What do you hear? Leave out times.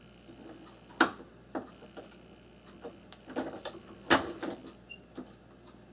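Scattered metallic clicks and clinks, with a few louder knocks, as cartridges are set in the shell holder of a turret press and a collet-style bullet puller is worked to pull the bullets from crimped rifle rounds.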